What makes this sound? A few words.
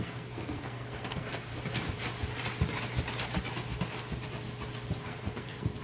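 horse hooves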